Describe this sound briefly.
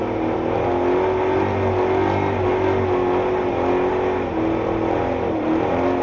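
Triumph TR7 V8's engine heard from inside the car, running loud and steady at raised revs as the car rolls forward slowly, its pitch dipping briefly a few times.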